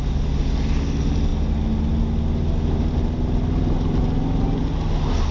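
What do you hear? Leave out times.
Car engine and road noise heard from inside the moving car: a steady low rumble.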